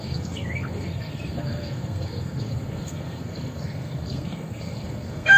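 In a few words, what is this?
rooster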